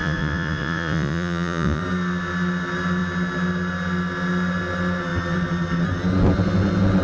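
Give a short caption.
Quadcopter's electric motors and propellers buzzing in flight, heard from the camera on the airframe, the pitch shifting up and down as the throttle changes.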